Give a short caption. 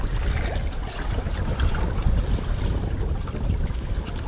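Wind buffeting the microphone as a small boat rides the waves on open sea, a steady low rumble with the wash of water, broken by scattered faint clicks.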